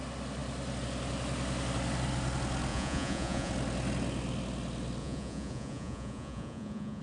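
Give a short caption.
Zenith Zodiac 601XL light aircraft taxiing after landing, its piston engine and propeller running steadily at low power.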